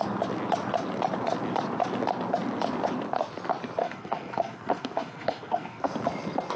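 A horse's hooves striking a tarmac road in a steady clip-clop, about four hoofbeats a second.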